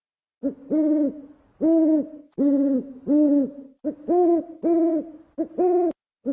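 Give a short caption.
Owl hooting.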